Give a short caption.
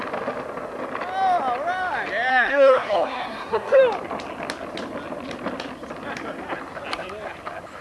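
A Dynamax 127 mm electric ducted fan whining.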